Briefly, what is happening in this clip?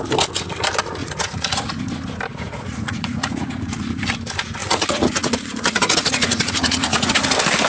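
Rapid pattering clicks of footsteps crunching over pebbles and shingle, with a low hum underneath.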